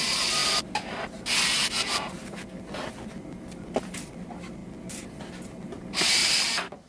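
Festool cordless drill driving screws into a pine-and-plywood form in three short bursts, with a single knock about four seconds in.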